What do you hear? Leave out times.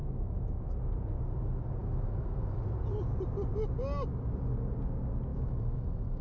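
Steady low road and engine rumble inside a pickup's cab while driving at freeway speed.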